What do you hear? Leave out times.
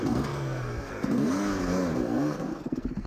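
KTM enduro dirt bike engine revved up and down in repeated throttle blips, under load as it claws up a rocky step.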